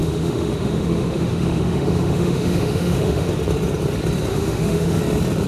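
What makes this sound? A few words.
motorcycle engine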